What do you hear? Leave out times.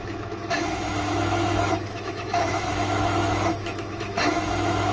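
A drill press motor switches on with a click and runs steadily while an M8 counterboring bit cuts into a steel block, the cutting noise swelling and easing as the quill is fed.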